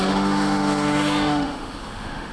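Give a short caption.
Engine and propeller of a 1/3-scale radio-controlled Sopwith Pup model biplane in flight, running steadily, its pitch rising and falling as the plane passes and turns.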